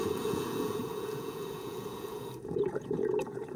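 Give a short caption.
Scuba diver breathing through a regulator underwater.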